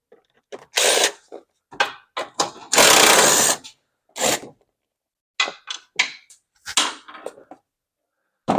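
Hand-tool work taking the 10 mm bolts and belt safety cover off a riding mower deck: two short bursts of noise, the louder about three seconds in, then a run of light clicks and knocks.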